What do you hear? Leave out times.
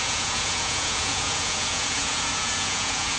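Large sawmill band saw running and cutting lengthwise through a big mahogany log: a steady, loud rush of the blade in the wood over a low motor hum.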